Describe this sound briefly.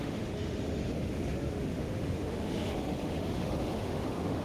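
Ocean surf.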